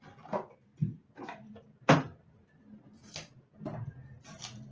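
Hands handling a cardboard trading-card box and the card packs inside it: a string of short rustles and taps, the loudest about two seconds in.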